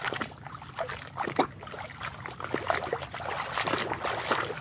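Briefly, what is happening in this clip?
Water sloshing and splashing in a plastic tub as a hand swishes and scrubs plastic toy trucks under the surface, with drips and trickles in between.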